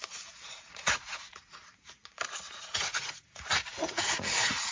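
Ribbon rubbing as it is drawn through the holes of a thick stack of paper journal pages, with paper rustling and a light tap about a second in.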